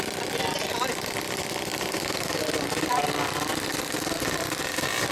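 An engine running steadily at idle, a continuous even hum, with faint voices in the background.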